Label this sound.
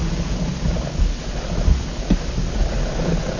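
microphone rumble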